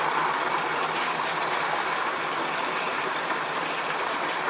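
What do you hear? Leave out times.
Steady rushing noise of running water.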